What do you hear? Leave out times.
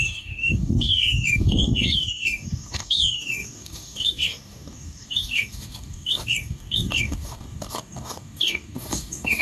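Small birds chirping.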